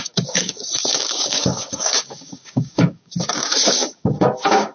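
Trading-card boxes being shifted and handled: an irregular run of knocks, taps and rustles of cardboard and packaging.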